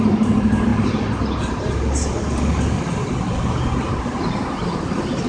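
Street traffic: vehicle engines running and cars passing close by, a steady low rumble that grows heavier for about a second, one and a half seconds in.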